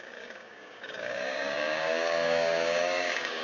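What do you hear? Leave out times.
Moped engine running as the moped rides past.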